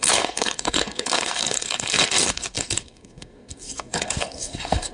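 Foil Pokémon booster pack wrapper crinkling and tearing as it is opened, a rapid run of crackles with one sharper, louder crackle under half a second in. About halfway it goes quiet, then a few softer crackles follow.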